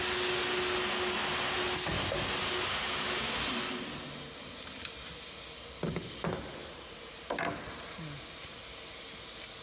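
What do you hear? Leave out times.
CNC router's vacuum hold-down pump running with a steady hum and hiss.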